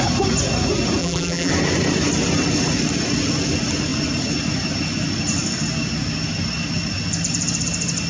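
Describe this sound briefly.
Steady outdoor background noise: a constant rushing haze with a low steady drone and two thin, steady high tones, broken a few times by short trains of rapid, high-pitched ticks.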